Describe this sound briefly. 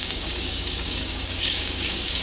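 Onions, garlic and green chili sizzling as they fry in oil in a wide, shallow metal pan, stirred with a silicone spatula that clicks and scrapes against the pan now and then.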